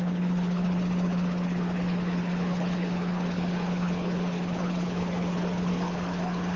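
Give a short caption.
A loud, steady low hum that holds one pitch, over the general chatter of a stadium crowd.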